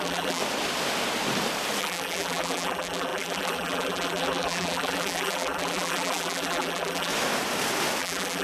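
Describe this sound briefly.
Steady rush of surf and breaking waves, with wind buffeting the microphone.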